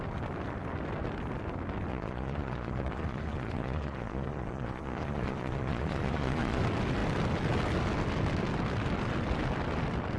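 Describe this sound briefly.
Kawasaki Zephyr 550 motorcycle's air-cooled inline-four engine running on the move, mixed with steady wind noise on the microphone.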